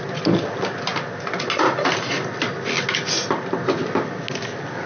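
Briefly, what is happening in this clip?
Handling noise from a phone being moved about: irregular clicks, taps and rubs over a steady low hiss.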